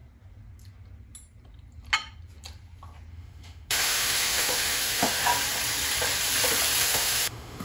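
A few light clicks of a metal fork against a glass bowl, then about four seconds in, ground meat starts sizzling loudly in a frying pan; the sizzle stops abruptly about three and a half seconds later.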